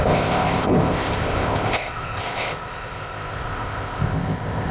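An engine running steadily. About one and a half seconds in, the sound drops abruptly to a quieter steady hum.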